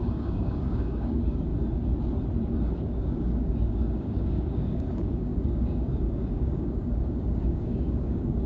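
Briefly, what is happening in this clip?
Steady low rumble of a Sydney Trains Waratah B-set electric train running between stations, heard from inside the carriage.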